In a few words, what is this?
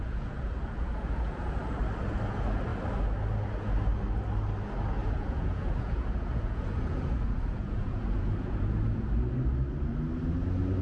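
road traffic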